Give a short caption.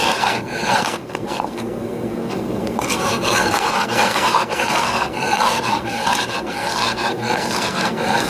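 Chef's knife dicing red bell pepper on a wooden cutting board: quick runs of cuts through the pepper and onto the board, broken by short pauses, with a few sharper knocks of the blade.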